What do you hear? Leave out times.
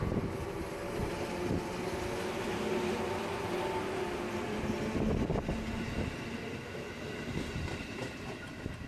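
JR Kyushu 415 series electric multiple unit pulling away from a station and gathering speed.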